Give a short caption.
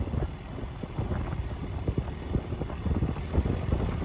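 A motor vehicle's engine running steadily under way, with a rough, uneven rumble.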